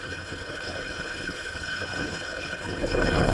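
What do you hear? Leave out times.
Car engine and road noise heard from inside the moving car.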